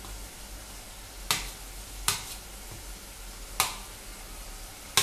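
Metal spoon clinking against a steel plate while mashing boiled potatoes: four sharp clinks spread through the few seconds, over a faint steady hiss.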